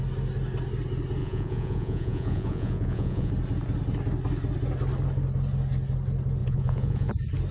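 Dodge Ram 1500's Hemi V8 running steadily at low revs as the truck crawls along. A few sharp knocks come near the end.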